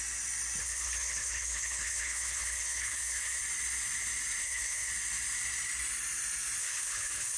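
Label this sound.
pressure cooker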